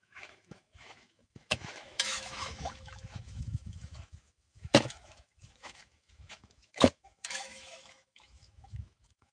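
Boiled crayfish being lifted by hand from the pot and dropped into a plastic tub. Shells rustle and clatter, with three sharp knocks on the plastic; the two loudest come about four and a half and six and a half seconds in.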